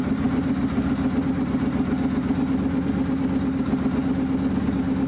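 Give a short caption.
Suzuki GS550's air-cooled inline-four engine idling steadily, having just caught an idle after the carburettors' idle-circuit air screws were turned in a quarter turn.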